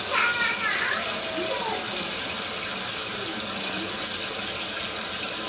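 Kitchen tap running steadily into a stainless steel sink, the stream splashing over a fish held under it.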